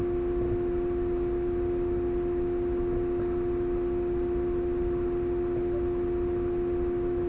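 A steady pitched hum, with faint low rustling underneath.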